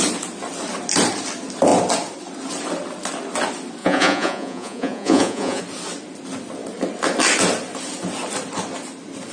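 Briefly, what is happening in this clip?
A cardboard parcel being cut open with a utility knife and unpacked: irregular scrapes and clicks as the blade slits the packing tape, with knocks and rustles of the cardboard flaps being worked open.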